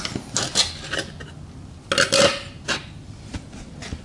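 A 3D-printed plastic press die being handled on a steel fixture table. A few light clicks and scrapes come first, then a louder clattering knock just over two seconds in as the die is set down and opened with the pressed steel sheet inside.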